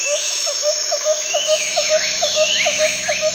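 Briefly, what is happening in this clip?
A chorus of birds calling over a steady insect hiss.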